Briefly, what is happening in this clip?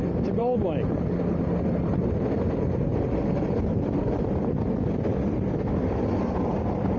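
Honda GL1800 Gold Wing's flat-six engine and wind and road noise at highway speed, heard from the rider's seat.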